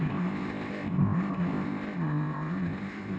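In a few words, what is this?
motorcycle engine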